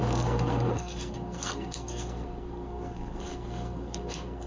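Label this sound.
croissant cutting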